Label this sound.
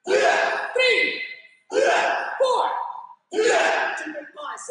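shouting voices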